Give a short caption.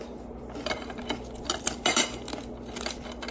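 Eating sounds at close range: chewing raw vegetables and handling crisp lettuce and cabbage leaves.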